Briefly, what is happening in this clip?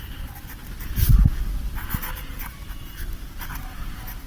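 Needle-tip gel pen writing on ruled notebook paper: faint, irregular scratching strokes from a tip with some feedback. A few low knocks come through.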